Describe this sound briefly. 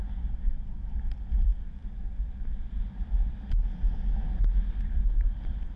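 Wind buffeting a helmet-mounted action camera during a downhill run on snow, a heavy low rumble over the hiss of sliding on snow, with scattered sharp clicks and knocks.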